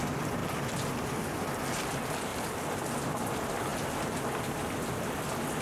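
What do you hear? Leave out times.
Heavy thunderstorm rain heard from indoors: a steady downpour with scattered sharper drop ticks, and thunder rumbling beneath it.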